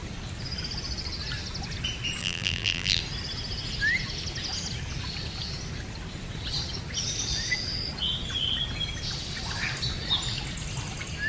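Birds chirping and twittering throughout: many short calls and quick trills, with a few brief rising chirps, over a steady low rumble.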